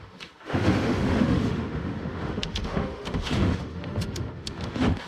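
Camera handling noise: loud rumbling and rubbing against the microphone, with scattered knocks and clicks, starting suddenly about half a second in as the camera is picked up off the kayak.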